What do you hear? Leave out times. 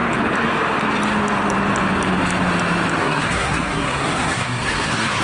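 Heavy fire appliance passing at speed, a broad rush of engine and road noise.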